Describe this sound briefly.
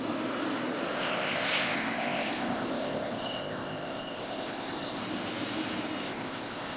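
Boeing 777 freighter's twin jet engines running as it rolls out on the runway after landing.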